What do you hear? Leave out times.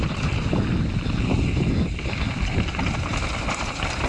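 Wind buffeting a camera microphone on a mountain bike descending a rough dirt trail, with the continuous rumble and rattle of tyres and bike over bumps.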